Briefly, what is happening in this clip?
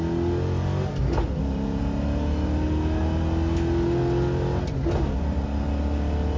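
1994 Ford Mustang GT's 5.0 V8, breathing through shorty headers, an X-pipe and Flowmaster 40-series mufflers, heard from inside the cabin. It idles steadily.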